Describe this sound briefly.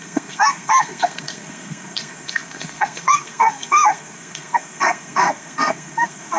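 A twelve-day-old Shar Pei puppy crying: a long run of short, high whimpering squeaks, coming in clusters.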